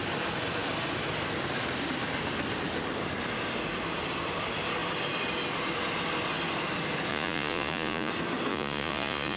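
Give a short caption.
Freight train cars rolling past close by: a loud, steady rumble and clatter of steel wheels on the rails, with no locomotive heard.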